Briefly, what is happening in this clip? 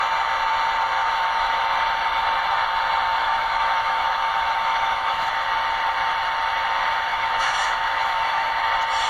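Sound decoder of an HO-scale FS D443 diesel locomotive model playing a steady diesel engine sound through the model's tiny speaker: a thin, tinny hum with a constant high whine.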